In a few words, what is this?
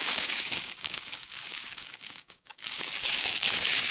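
bubble wrap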